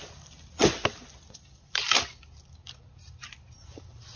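Hultafors Hultan axe striking and splitting a short log: a sharp chop at the start, another knock just under a second in with a lighter one after it, and a quick pair of wooden knocks about two seconds in.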